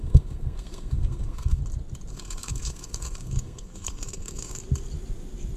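Snowstorm precipitation pattering on a log shelter in quick light clicks, thickest from about two to five seconds in. Low irregular thumps of wind gust on the microphone run underneath.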